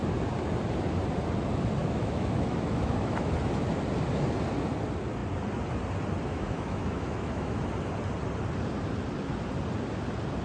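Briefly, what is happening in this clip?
Steady rush of the Seti River's flowing water.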